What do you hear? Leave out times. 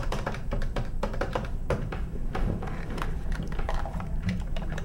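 Rapid, irregular clicking of plastic game-controller buttons and a joystick being worked by hand.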